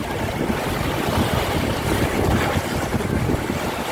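Small waves washing in over a shallow sandy shoreline, with wind buffeting the microphone.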